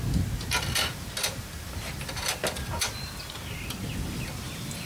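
Light clicks and taps of a steel bandsaw blade being worked onto the wheels and past the guides of a Ryobi 9-inch benchtop bandsaw, about half a dozen sharp ticks in the first three seconds over a low handling rumble.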